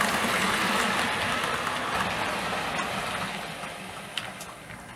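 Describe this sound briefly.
OO gauge model Class 73 locomotive and its coaches running past on the track, a steady rolling whirr of motor and wheels with a few sharp clicks.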